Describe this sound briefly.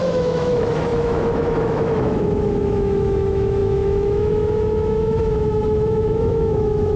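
A 7-inch FPV quadcopter's Emax Eco II motors and three-blade props whining.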